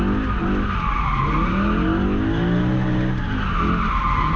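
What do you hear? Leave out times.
BMW M5 E60's V10 engine revving up and falling back several times as the tyres squeal through a drift, the rear breaking traction. Heard from inside the cabin.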